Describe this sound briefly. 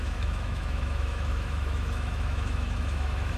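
Vehicles moving slowly.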